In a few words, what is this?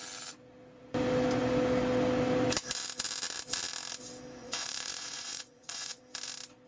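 welder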